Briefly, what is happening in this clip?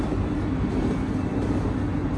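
Steady low background rumble and hum with no clear events.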